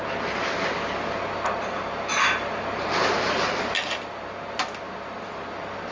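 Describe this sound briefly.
Small crustacean shells being cracked and peeled apart by hand: crisp clicks and crackles in a few short clusters, with light taps of pieces dropping into a bowl.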